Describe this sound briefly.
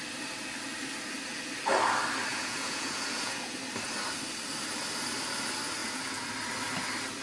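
Milling machine spindle running steadily as a 5.2 mm drill bores a hole in an aluminium plate.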